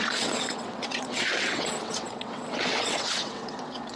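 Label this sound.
tent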